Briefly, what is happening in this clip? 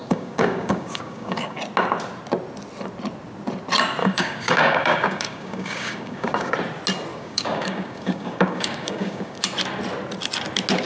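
Irregular metal clicks, scrapes and taps as needle-nose pliers and a screwdriver pry and pull galvanized nails out of the wooden handle wedged in a hatchet head.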